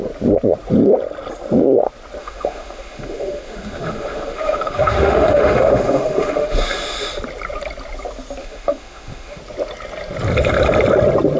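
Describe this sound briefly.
Scuba diver breathing through a regulator underwater.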